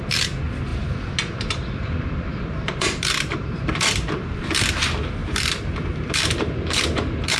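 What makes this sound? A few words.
ratchet wrench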